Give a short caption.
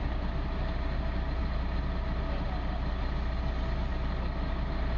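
Heavy diesel engine of a fire engine idling steadily with a deep drone and a constant hum.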